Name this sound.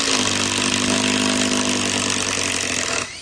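impact driver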